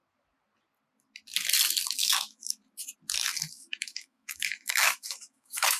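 Plastic tofu tub being opened by hand, its film lid peeling and crinkling in about five crackly bursts that start one and a half seconds in.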